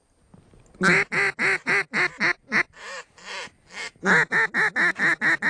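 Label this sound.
duck call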